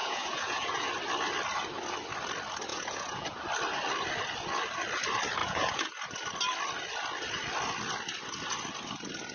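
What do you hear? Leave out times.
A propane hand torch hisses into the coal of a small forge while a hand-cranked forge blower whirs, to get the coal fire lit.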